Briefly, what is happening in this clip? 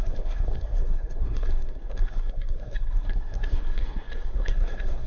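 Swift Kon-Tiki Sport 574 motorhome's Fiat Ducato diesel engine running with road noise as it drives slowly along a lane, heard from inside the cab.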